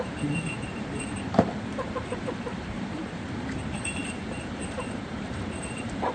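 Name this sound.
chicken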